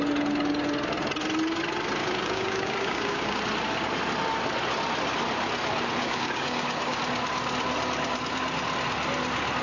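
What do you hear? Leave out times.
WD motor plough's engine running under load as it pulls its plough through a stubble field.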